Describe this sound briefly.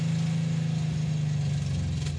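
1974 Volkswagen Super Beetle's air-cooled flat-four engine, just started on a booster pack, running steadily.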